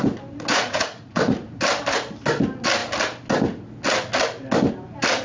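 Nerf Retaliator slide-action dart blaster being primed and fired over and over in quick succession: a steady run of sharp plastic clacks and pops, about two a second, often in close pairs.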